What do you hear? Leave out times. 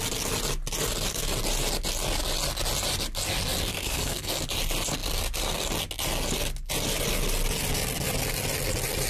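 Velcro (hook-and-loop) strips being peeled off a board one after another: a steady ripping broken by short gaps between pulls.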